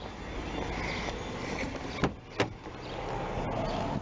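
Steady rumbling road and engine noise inside a moving car, with two sharp clicks about a third of a second apart near the middle.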